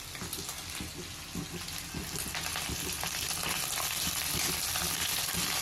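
Curry leaves and whole spices sizzling and crackling in hot mustard oil in a kadhai, a steady hiss dotted with sharp pops that grows louder and busier about three and a half seconds in.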